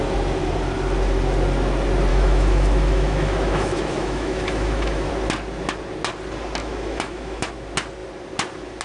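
Fingers flicking a sheet of plotter paper: about nine sharp paper snaps, a few tenths of a second apart, in the last four seconds, popping out the pattern pieces that the cutter plotter has cut through. Before them a steady low rumble runs.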